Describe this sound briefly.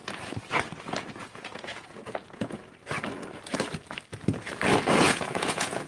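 Packing material being handled and pulled out of an opened parcel box.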